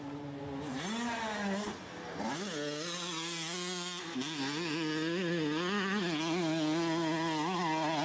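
Motocross bike engine revving hard and unevenly, its pitch wavering up and down under load on a steep dirt climb, then dropping back near the end.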